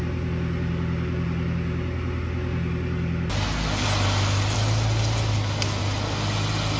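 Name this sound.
car engine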